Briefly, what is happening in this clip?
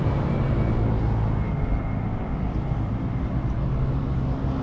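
Steady wind rush and road noise on a bicycle-mounted camera while riding, heaviest in the low end, with a faint steady hum underneath.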